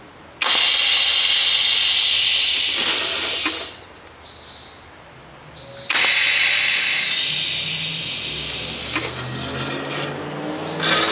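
TIG welding arc joining the steel spoon pieces of a metal sculpture: two welds, each starting with a sharp crack as the arc strikes and then running as a steady hiss for about three seconds, with a short quiet pause between them.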